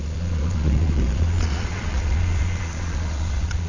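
Phantom boat's engine running at a steady idle: a low, even drone that swells slightly in level twice.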